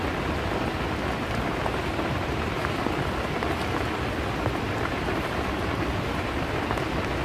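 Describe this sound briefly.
Steady rain falling, with single drops now and then standing out as sharper ticks.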